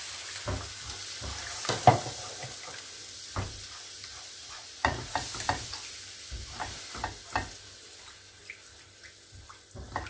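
A butter-and-flour roux in a nonstick frying pan sizzling softly as milk is added a little at a time, with a silicone spatula stirring and scraping against the pan in irregular knocks. The sizzle fades away over the last few seconds as the milk cools the pan.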